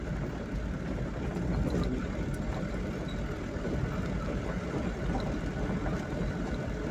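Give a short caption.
Vehicle engine running with steady rumbling road and wind noise while moving along a rough unpaved road.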